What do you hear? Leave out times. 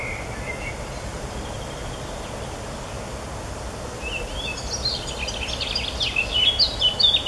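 Woodland songbirds singing short phrases of quick rising and falling notes.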